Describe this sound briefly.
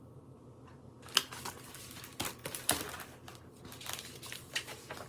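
Paper pages of a picture book being handled and turned.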